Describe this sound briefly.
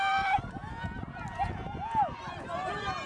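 Spectators' voices in the stands, several overlapping at once, many of them raised and high-pitched, with no pause through the whole stretch.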